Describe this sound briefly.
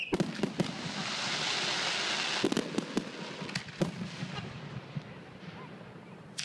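Fireworks display: three long whistling fireworks, each whistle falling in pitch, with sharp bangs of shells bursting between them.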